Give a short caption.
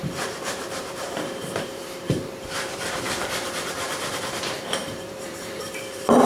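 Wooden rolling pin rolled over floured chapati dough on a wooden tabletop: a soft, steady rubbing, broken by a handful of sharp wooden knocks as the pin meets the table.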